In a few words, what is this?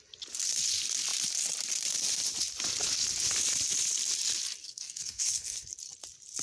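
footsteps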